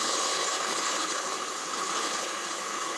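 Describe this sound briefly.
Belt grinder running with a golf wedge head held against the abrasive belt, grinding metal from the sole in light repeated passes to shape a custom sole grind. A steady hum and grinding hiss that swells and eases a little as the clubhead is worked against the belt.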